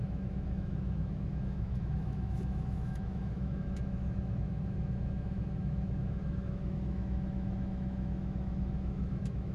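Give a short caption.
Case 580N backhoe's diesel engine idling steadily, heard from inside the cab.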